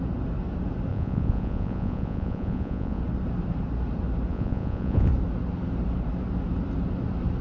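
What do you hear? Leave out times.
Road and engine noise heard inside a moving car, a steady low rumble. A handful of short thumps stand out above it.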